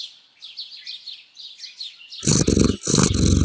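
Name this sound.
cat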